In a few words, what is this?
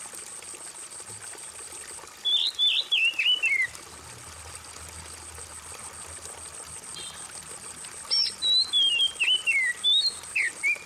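magpie-robin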